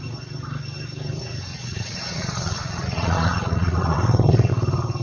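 Steady, high insect drone, with a low rumble that swells to its loudest about three and a half to four and a half seconds in and then fades away.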